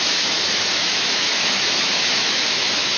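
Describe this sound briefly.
Steady rush of a waterfall, water pouring over rock into a pool.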